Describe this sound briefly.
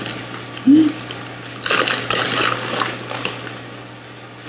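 Plastic snack bag crinkling in a few short bursts.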